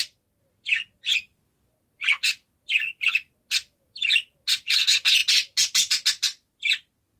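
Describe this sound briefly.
Budgerigar chirping.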